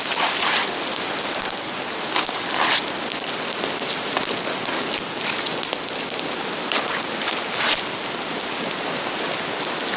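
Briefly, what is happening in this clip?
Small, freshly lit campfire of twigs crackling.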